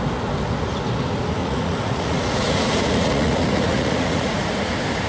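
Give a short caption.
Ocean surf breaking and washing over a rocky shore, with wind buffeting the microphone.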